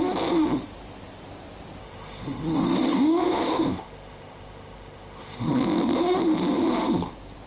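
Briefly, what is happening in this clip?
Snoring of a sleeper in deep, even breathing.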